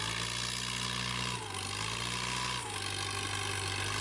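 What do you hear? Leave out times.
Long-tail boat engine pushing a loaded ferry barge, running steadily.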